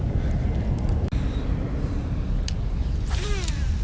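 Steady low outdoor rumble of wind on the microphone and road traffic along the shore. A sharp click comes about two and a half seconds in, followed by a short falling bird call.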